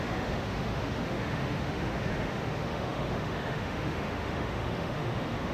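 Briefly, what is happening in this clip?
Steady rushing noise at an even level, with no clear beat or voice standing out.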